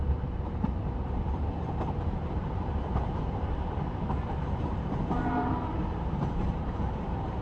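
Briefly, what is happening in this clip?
Passenger train running through town, heard from inside a carriage: steady low rumble of wheels on rails with a constant hum.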